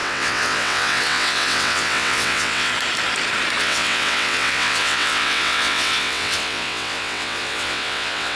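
HO scale Santa Fe diesel model freight train running on plastic sectional track: a steady rolling hiss from wheels and motor, with rapid small clicks. It is louder while the train passes close by in the first six seconds or so, then quieter as it moves away.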